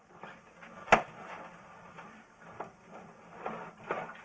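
Sewer inspection camera push cable being fed into the line, with irregular rattles and knocks and one sharp click about a second in, over a steady low hum.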